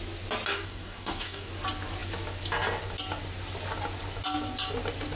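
Chopped vegetables with freshly added capsicum stir-frying in a pan: a steady sizzle, with a spatula scraping and knocking against the pan about once a second.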